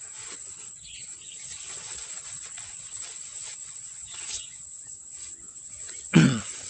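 Field insects, crickets, chirring steadily in a high thin tone. About six seconds in, a short loud cry falls sharply in pitch.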